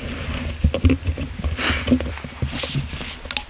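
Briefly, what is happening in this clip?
Wind buffeting a small action camera's microphone, giving an uneven low rumble, along with rustles and clicks from the camera being moved and handled.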